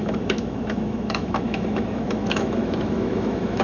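Plastic buttons on a Sharp XV-Z2000 projector's control panel clicking as they are pressed in a sequence to reset the lamp timer. There are about ten irregular clicks, some in quick pairs, over a steady low hum from the running projector.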